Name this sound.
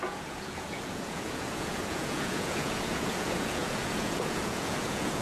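river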